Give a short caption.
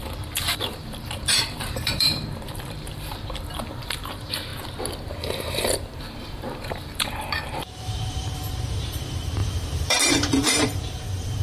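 Eating at a table: a metal spoon clicks against ceramic bowl and plate several times, with chewing.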